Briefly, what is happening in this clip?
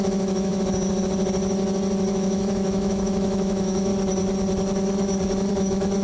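Multirotor drone's propellers and motors humming steadily while it hovers, a constant low drone with overtones and a thin high whine above it.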